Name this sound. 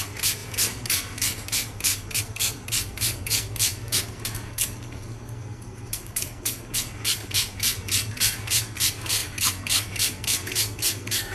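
spray bottle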